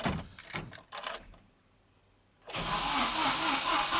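A few clicks, then from about two and a half seconds in the GAZelle van's starter cranking the engine.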